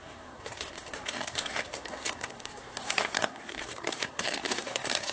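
Clear plastic parts bag crinkling and rustling in irregular bursts as it is handled and cut open with scissors, starting about half a second in.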